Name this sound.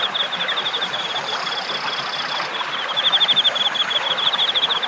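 cricket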